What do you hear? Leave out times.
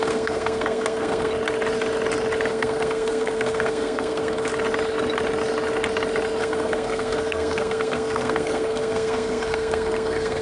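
Motor-driven meat grinder running steadily, its belt turning the flywheel pulley and auger: a constant hum with a fine rattle.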